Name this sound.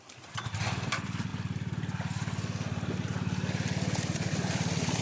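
small engine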